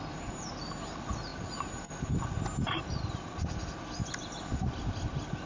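Small birds chirping in the trees over a steady low outdoor background, with a cluster of low thumps and a short rough burst about two and a half seconds in, and a sharp click a little later.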